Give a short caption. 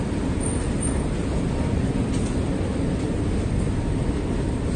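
Escalator running, a steady low mechanical rumble with faint ticks.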